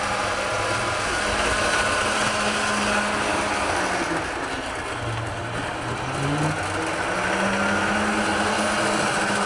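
Model train locomotives running on a layout: a steady electric motor hum and whir, its pitch rising about five and a half seconds in.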